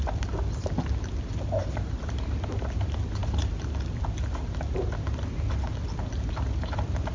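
Two koala joeys sucking milk from feeding bottles: faint, irregular soft sucking clicks over a low steady hum.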